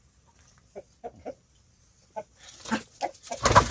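Free-range chickens clucking: a few short, soft clucks, then a louder, noisy burst of squawking and commotion near the end, as a hen takes fright at the people walking up.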